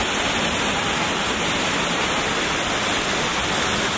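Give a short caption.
Waterfall cascading over rock: a loud, steady rush of falling water.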